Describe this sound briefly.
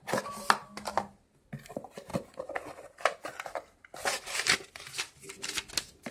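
A taped cardboard shipping box being torn open by hand.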